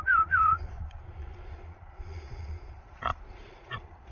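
A person whistles three quick falling notes to call pigs. A little later a pig grunts briefly twice.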